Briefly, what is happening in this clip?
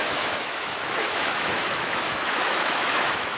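Wind and sea rushing past a sailing yacht moving briskly under sail in a stiff breeze, with wind buffeting the microphone.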